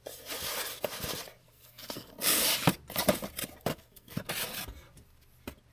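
Cardboard boxes being pulled off a stack, sliding and scraping against each other with several light knocks as they bump.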